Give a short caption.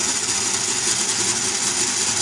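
A Merkur metal construction-set model of a single-cylinder engine runs continuously. Its crankshaft, rods, rocker arms and valve gear clatter steadily as the flywheel spins.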